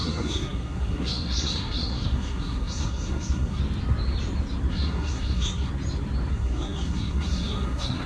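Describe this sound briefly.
Small birds chirping and tweeting over and over in short high calls above a faint low hum.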